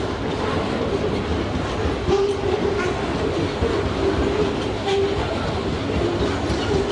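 Loaded freight hopper wagons rolling past: a steady rumble of steel wheels on rail, with scattered clacks and short, repeated squeaks from the running gear.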